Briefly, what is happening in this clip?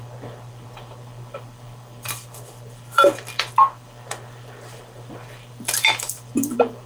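Fingers tapping, scratching and handling a clear skull-shaped water container, making irregular clinks and taps, some with a brief ring. A faint steady low hum runs underneath.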